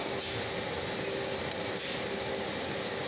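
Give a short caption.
Steady hum and hiss while engine oil is pumped from a drum through a hose and dispensing gun into the engine's filler.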